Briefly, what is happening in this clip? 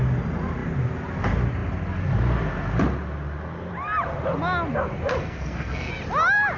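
A dog barking repeatedly.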